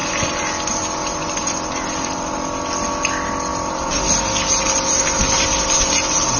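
Water from a hose spraying and splashing onto an elephant's hide as it is bathed, a steady hiss with a steady hum underneath.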